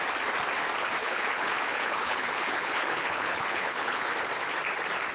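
Audience applauding steadily in a large hall, many hands clapping at once.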